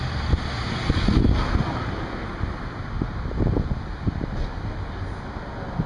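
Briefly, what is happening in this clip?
Wind buffeting the camera microphone, a loud, uneven rumble over street noise.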